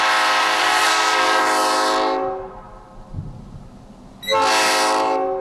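Multi-chime diesel locomotive air horns mounted on a truck's roof, sounding a chord in two blasts: a long one of about two and a half seconds, then a shorter one about four seconds in.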